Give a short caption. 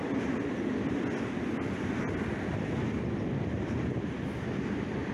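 Long freight train of open wagons rolling past on the rails, the wheels making a steady rumble that holds level as the wagons go by.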